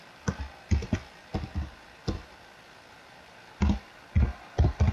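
Computer keyboard keystrokes while a file name is typed: a dozen or so short clicks at uneven spacing, with a pause of about a second and a half midway.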